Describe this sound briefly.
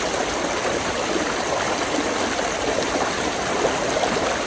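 Mountain stream running and gurgling in a steady rush, with a few brief louder splashes.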